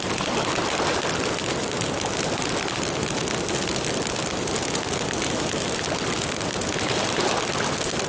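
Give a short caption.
Wood campfire crackling: a steady, dense patter of small pops and snaps.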